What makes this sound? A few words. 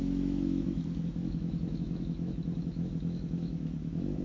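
motorcycle engine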